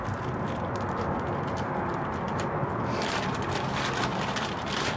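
Clear plastic parts bag crinkling and rustling as it is handled and opened, with small metal wheel pins clicking against each other, busiest from about halfway in. A steady background hiss runs underneath.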